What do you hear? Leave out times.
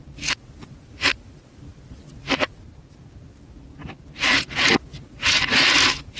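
Plastic Lego Technic parts from the 1984 set 8040 clicking and scraping as they are handled and fitted, in irregular single clicks.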